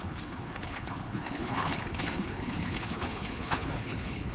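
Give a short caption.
Electric quad bike driving over bumpy grass.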